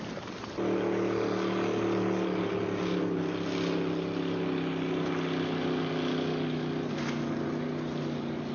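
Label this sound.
speedboat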